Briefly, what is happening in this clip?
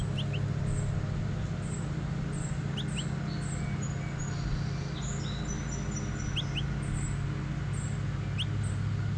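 Outdoor ambience at a bird feeder.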